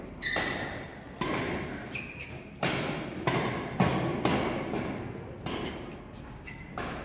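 Badminton rackets striking a shuttlecock back and forth in a quick rally, about nine sharp smacks roughly once a second, each echoing in a large hall, with a few short squeaks between hits.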